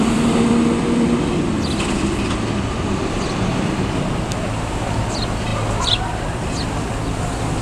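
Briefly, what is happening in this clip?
House sparrows chirping.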